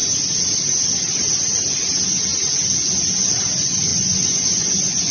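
Steady high-pitched hiss over a low, even hum from a running vertical sachet-packing machine filling and sealing tomato sauce sachets, with no distinct sealing strokes standing out.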